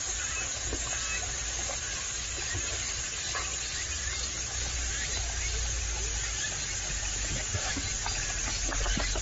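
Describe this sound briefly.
Dogs chewing and crunching small pieces of food taken from a hand.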